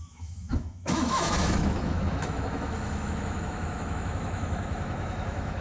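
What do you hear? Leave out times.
Small pickup engine started by a push-start button: a click or two.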